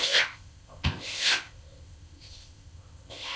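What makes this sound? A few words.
plastering knife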